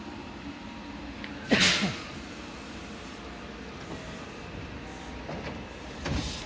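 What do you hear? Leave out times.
JR West 223 series electric commuter train stopping at a platform and opening its doors.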